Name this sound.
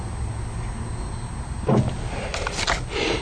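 diesel engine cranking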